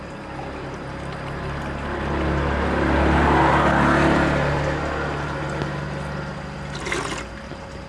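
EM4 liquid being poured from a plastic bottle into a plastic measuring jug: a trickle that swells to its loudest about three and a half seconds in, then fades. Near the end comes a short pour as the jug is tipped into a plastic bucket.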